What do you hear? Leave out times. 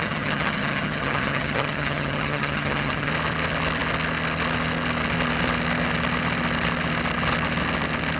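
Vehicle engine running steadily while driving along a road, under a steady hiss of road noise.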